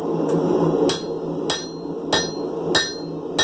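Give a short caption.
Blacksmith's hand hammer striking a red-hot file blank held in tongs on an anvil, forging it into a kiridashi knife.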